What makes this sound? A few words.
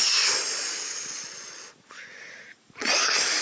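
human voice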